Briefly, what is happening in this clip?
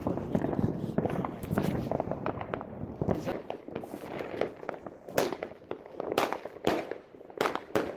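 Fireworks going off.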